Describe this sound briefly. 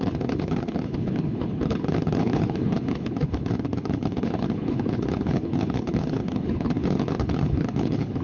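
Aerial fireworks shells bursting in rapid succession with dense crackling.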